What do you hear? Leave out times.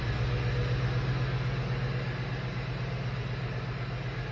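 Ford Mustang GT's 5.0-litre V8 running at idle as the car reverses down off its ramps.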